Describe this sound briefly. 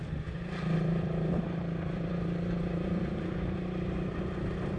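A motor vehicle's engine running steadily on the move, with wind and road noise. Its hum shifts slightly in pitch a few times.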